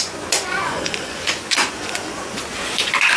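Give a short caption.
Sharp clicks and clinks of eggs being cracked against steel tumblers, one after another.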